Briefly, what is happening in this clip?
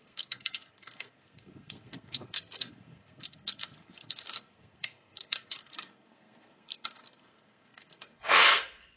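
Irregular metallic clicks and clinks of a hand wrench working the lug nuts onto a car wheel's studs.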